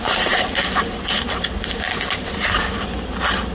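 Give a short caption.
Hands handling small objects and packaging: a steady run of rustling, scraping and small clicks.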